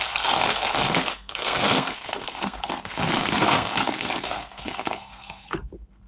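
Plastic packaging crinkling and rustling as it is handled, with a brief pause and then stopping about five and a half seconds in.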